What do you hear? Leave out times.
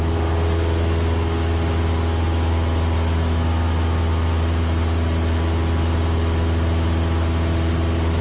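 Cessna 172SP's four-cylinder Lycoming engine and propeller droning steadily during the climb-out after takeoff, a strong low hum with several steady tones above it and no change in pitch or loudness.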